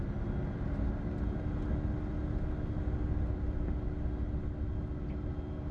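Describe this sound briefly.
Car engine running with heavy tyre and road rumble, heard through an in-car dashboard camera.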